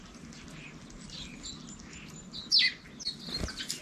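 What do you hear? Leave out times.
A chorus of garden birds (starlings, quail, tūī, waxeyes and house sparrows) chirping and calling over one another in many short calls.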